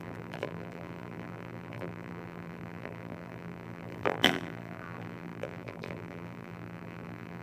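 Scattered light clicks and taps from a wire and test lead being handled against a stainless-steel fryer body, the loudest a close double click about four and a half seconds in, over a steady low hum.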